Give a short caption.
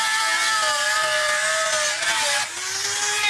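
Angle grinder with a wood-carving disc shaving into a large block of wood: a dense hiss of wood being torn away, under a motor whine that wavers in pitch as the disc bites.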